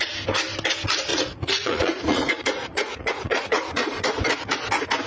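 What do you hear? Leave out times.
Plastic lip gloss tubes clicking and clacking as they are set down one after another in a clear acrylic drawer organizer, with the acrylic drawers sliding and knocking.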